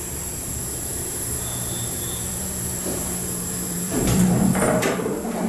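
1972 Otis traction elevator car running with a steady hum, then its doors sliding open about four seconds in, a louder, rougher rumble with a couple of clicks.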